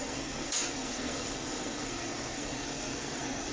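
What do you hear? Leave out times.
Steady hum of a kitchen extractor fan.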